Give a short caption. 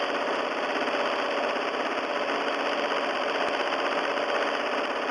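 Home sewing machine running steadily, straight-stitching through the layers of a quilt as it is machine-quilted.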